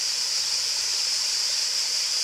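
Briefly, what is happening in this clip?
Flowing water running steadily, with a constant high-pitched hiss over it.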